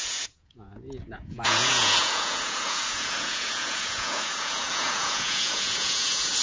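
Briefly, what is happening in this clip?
Compressed air hissing steadily from an air spray gun and hose, spraying water, in four long stretches broken by abrupt short gaps.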